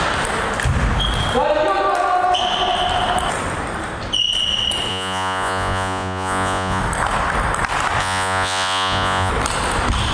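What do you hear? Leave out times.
Table tennis rallies: celluloid balls clicking off bats and tables at several tables at once, with voices in the hall.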